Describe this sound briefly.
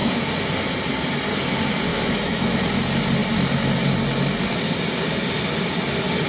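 Turbomeca gas turbine engine running on a ground-run stand: a steady roar under a high compressor whine.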